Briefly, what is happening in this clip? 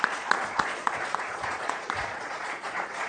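Audience applauding.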